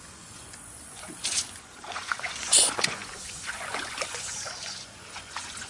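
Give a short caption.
A small hooked brown trout splashing and thrashing at the surface of shallow creek water, in a string of irregular splashes and sloshes.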